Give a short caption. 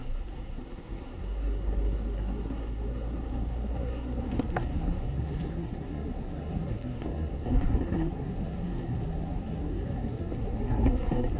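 Car engine and road noise heard inside the cabin as the car pulls away and drives.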